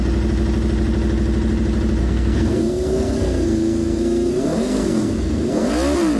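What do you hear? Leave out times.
2021 Aprilia RSV4's V4 engine through a QD slip-on exhaust, idling steadily in neutral.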